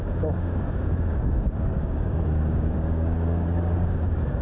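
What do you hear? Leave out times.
Motorcycle engine running on the road under a rush of wind noise.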